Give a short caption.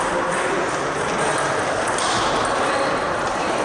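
Table tennis balls clicking on tables and bats, over a background murmur of voices.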